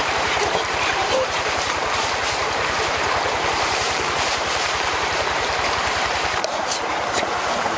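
Steady rush of a waterfall and stream, with a fast low pulsing underneath that stops near the end. A few sharp clicks come in the last couple of seconds.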